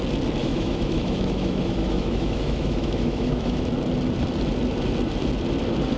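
Steady road noise and engine rumble, heard from inside a moving car on a sleet-covered highway as it draws alongside a snowplow truck clearing the road.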